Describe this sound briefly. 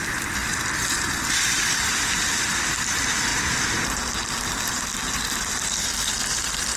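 A gas camping stove's burner runs with a low, steady rumble under a pan.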